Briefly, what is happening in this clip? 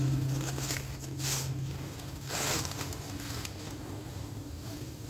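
Dry cement chunks crumbled by hand.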